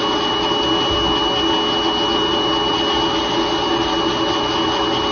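Podiatry rotary nail drill running steadily, its burr grinding down a thick, crumbly fungal toenail: a continuous even whine with a thin high tone over it.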